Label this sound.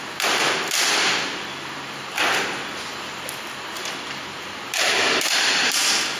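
timber wall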